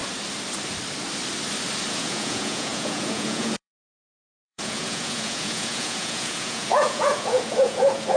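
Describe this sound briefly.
Short, repeated animal calls in quick runs over a steady hiss.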